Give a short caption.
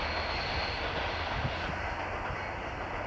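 Rumble and wheel-on-rail noise of a freight train's last wagons rolling away, fading steadily as the train recedes.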